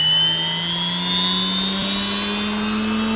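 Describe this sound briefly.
Diabolo 700 radio-controlled helicopter spooling up on the ground before lift-off.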